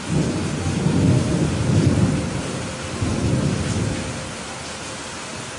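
Thunder rumbling over steady heavy rain: the rumble swells about half a second in, peaks twice, and dies away after about four seconds, leaving the hiss of the rain.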